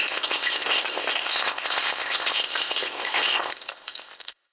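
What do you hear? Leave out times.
Dominoes toppling in a long chain.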